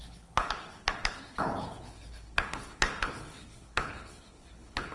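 Handwriting strokes: about seven short scratching strokes, each starting sharply and fading, as a heading is written out by hand.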